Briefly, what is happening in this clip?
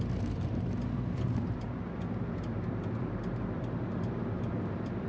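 Car engine running under load with road and wind noise, heard from inside the cabin as the car is driven at speed on a race track.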